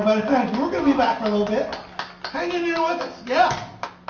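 Hand clapping with a voice calling out over it, the voice sliding in pitch and rising sharply near the end.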